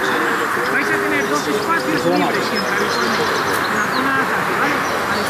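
Outdoor ambience of indistinct voices talking and calling in the background, with small birds chirping now and then.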